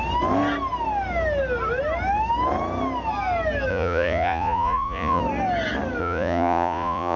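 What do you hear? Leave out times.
A police siren wailing.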